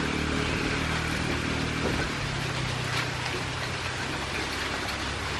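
An engine running steadily with a low hum, under a steady hiss.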